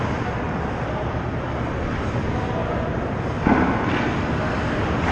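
Ice hockey play on an indoor rink: a steady wash of skates scraping the ice and arena noise, with two sharp hits, one just after the start and one about three and a half seconds in, from sticks, puck and players against the boards.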